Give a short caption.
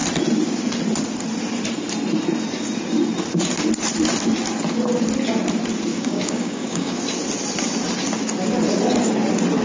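Plastic basket-weaving wire crinkling and clicking as it is pulled by hand through knots and tightened, in a scatter of small irregular clicks.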